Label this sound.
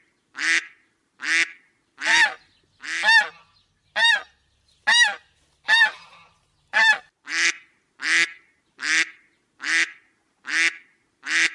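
duck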